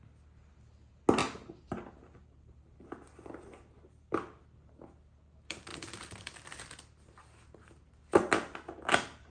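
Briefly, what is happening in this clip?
A deck of tarot cards being shuffled by hand.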